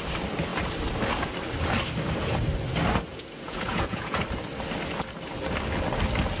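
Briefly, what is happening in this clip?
Heavy thunderstorm rain pouring and splattering.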